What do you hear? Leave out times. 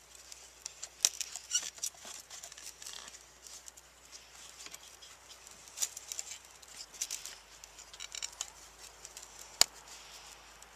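Hands stretching a rubber boot over the back of a headlight bulb and handling the plastic headlight housing and its wiring: irregular scraping, rubbing and sharp clicks.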